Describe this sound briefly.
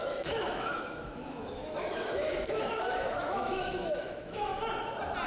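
Men's voices calling out in a large echoing hall during a boxing bout.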